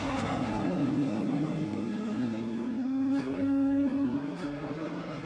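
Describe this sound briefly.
Race car engine running hard at steady high revs as the car passes and pulls away down the circuit.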